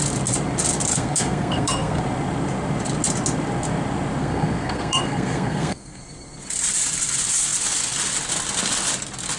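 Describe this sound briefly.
Aluminium foil crinkling and rustling as hands fold it shut around a packet of mushrooms.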